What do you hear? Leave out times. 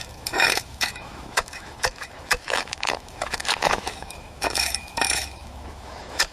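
A serrated digging knife stabbing and prying into snow-crusted gravel: a long run of sharp, irregular clinks and crunches as the blade strikes stones, with short scraping rustles between strikes.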